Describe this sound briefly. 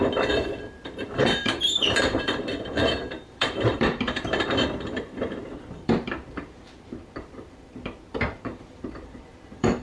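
Metal clinking and scraping of tools on an Arctic Cat snowmobile primary drive clutch while its spider, the thread Loctite softened by heat, is unscrewed and now turns easily.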